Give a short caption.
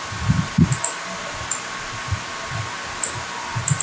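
A few faint computer mouse clicks.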